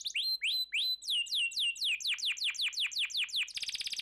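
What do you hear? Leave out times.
Domestic canary singing long, fast rolls of sharp repeated chirps.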